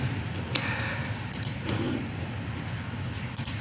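A few short computer mouse clicks, in pairs about one and a half seconds in and again near the end, with near silence between them.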